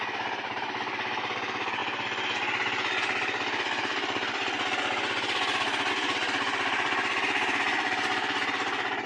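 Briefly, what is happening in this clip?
Kirloskar Mega T15 walk-behind power tiller's single-cylinder diesel engine running steadily under load as it works the soil to form bunds.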